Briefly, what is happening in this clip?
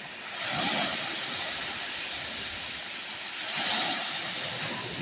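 Small freshwater lake waves breaking and washing up on a sandy beach.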